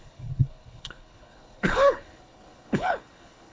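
A man clearing his throat twice, two short rasping vocal sounds about a second apart in the second half, the first the louder, after a faint click about half a second in.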